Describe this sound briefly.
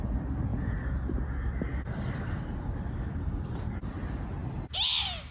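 Birds chirping faintly over a steady low rumble.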